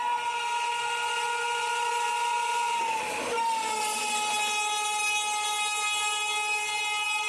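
WAP7 electric locomotive running light with its horn sounding continuously. About three seconds in, the locomotive passes close by and the horn's pitch drops (Doppler shift), with a brief rush of wheel and passing noise.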